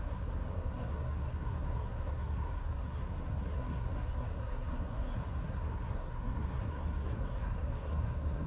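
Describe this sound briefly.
Semi-truck on the move, heard from inside the cab: a steady, low diesel engine drone with road noise and no change in speed.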